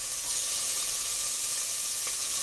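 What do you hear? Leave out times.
Cubed potato frying in hot ghee with cumin seeds in an aluminium pressure cooker.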